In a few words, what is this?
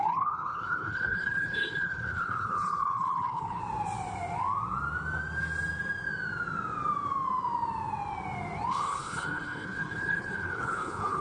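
siren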